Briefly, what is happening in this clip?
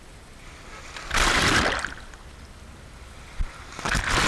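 Small sea waves breaking over shoreline rocks and splashing onto a camera at the waterline.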